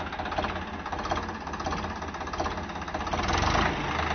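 Ford 3600 tractor's diesel engine running steadily with an even knocking beat, with a brief surge of noise about three and a half seconds in, after which it runs a little louder.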